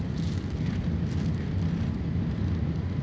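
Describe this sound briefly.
Jet airliner rolling along the runway, heard from inside the cabin.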